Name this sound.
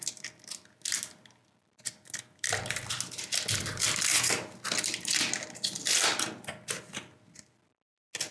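booster pack wrapper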